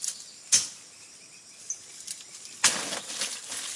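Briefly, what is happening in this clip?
Thick giant taro stems being handled and dragged over dry leaf litter and brush.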